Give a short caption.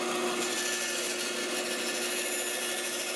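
Bandsaw running with a steady hum while its blade rips thin strips off a board of wood.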